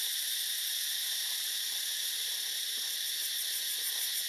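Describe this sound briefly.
Steady, high-pitched insect chorus of the forest canopy, a continuous shrill drone with a fast pulsing buzz.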